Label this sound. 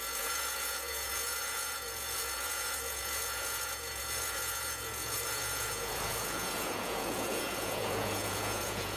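crossing bell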